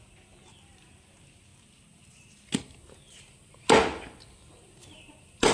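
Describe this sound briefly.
A large knife chopping cooked goose meat on a round wooden chopping block: six sharp chops at uneven intervals, each dying away quickly.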